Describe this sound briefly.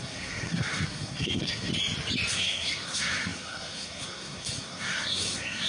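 Birds calling and chirping, many short high calls scattered throughout.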